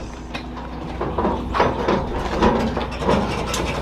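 Scattered light knocks and clicks over a steady low hum.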